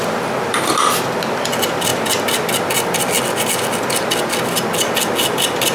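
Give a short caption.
Stiff brush scrubbing rapidly back and forth over a Clementoni Clempad tablet's circuit board, cleaning it around a freshly soldered micro-USB charging connector.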